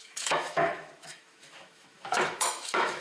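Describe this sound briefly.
Steel bar clamps and wooden boards being handled on a wooden workbench.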